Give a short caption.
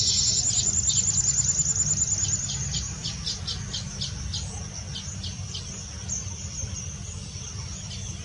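Male baya weaver chattering: a fast run of dry, ticking chirps.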